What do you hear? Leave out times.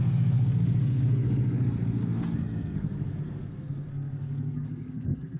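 A car driving past close by.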